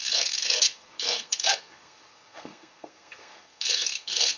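Ultra-micro servos of an E-flite UMX PT-17 buzzing in short bursts as they drive the elevator up and down: a longer burst at the start, two short ones about a second in, and three more near the end.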